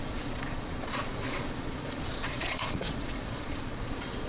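A cat pawing at water in a plastic tub: a few short, light taps and splashes over a steady low hum, the sharpest about two and a half seconds in.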